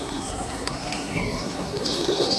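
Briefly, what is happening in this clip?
Outdoor ambience of small birds chirping and twittering on and off, over a low rumble like wind on the microphone.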